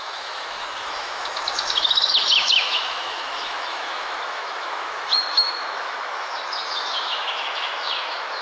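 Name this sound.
birds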